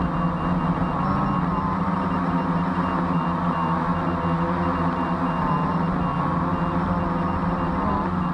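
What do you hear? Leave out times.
Drone's motors and propellers buzzing loudly and steadily, heard close up through the onboard camera's microphone, the pitch wavering a little as the drone manoeuvres.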